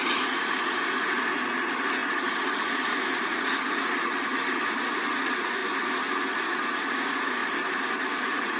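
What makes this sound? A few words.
background noise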